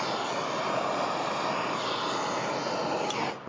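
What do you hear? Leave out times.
Handheld gas torch burning with a steady rushing hiss as it preheats a cast aluminium motor end bell before welding.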